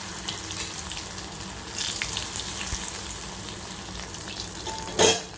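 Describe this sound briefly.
Masala-coated potato pieces hitting hot oil in an aluminium kadai and deep-frying: a sizzle that starts suddenly and slowly eases as the pieces cook.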